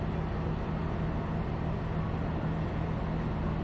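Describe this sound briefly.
Electric locomotive standing at a station platform with its pantograph up, giving a steady hum and whir with a low tone underneath.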